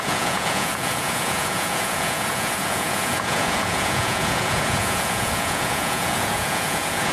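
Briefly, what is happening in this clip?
Large band sawmill running, its blade sawing through a big teak log with a steady, high, hiss-like noise.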